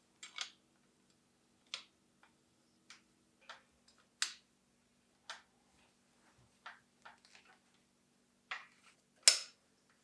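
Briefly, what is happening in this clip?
Irregular sharp metallic clicks and taps of a hex wrench working a flat pedal's spindle as it is threaded into a bicycle crank arm.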